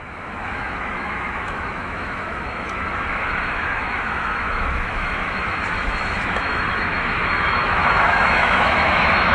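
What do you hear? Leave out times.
Jet airliner engines.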